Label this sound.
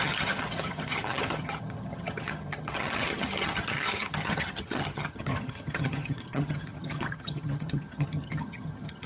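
knife chopping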